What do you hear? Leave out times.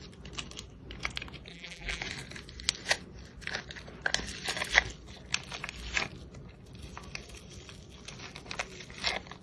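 Hands squishing and kneading slime, giving a fine crackle of many small clicks and pops that comes thicker in patches.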